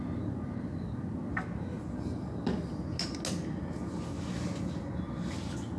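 Scouring pad scrubbing a soapy chrome BMX handlebar: a low, steady rubbing with a few sharp clicks against the metal around the middle.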